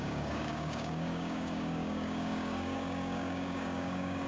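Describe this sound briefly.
Side-by-side UTV engine running under load while driving up a shallow river bed, its pitch rising and falling with the throttle.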